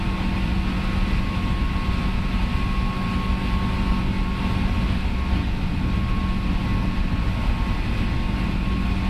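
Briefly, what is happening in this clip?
Running sound inside a JR West 103 series electric train's motor car (MoHa 103): a steady hum from the DC traction motors and gears, holding one pitch, over the rumble of wheels on the rails.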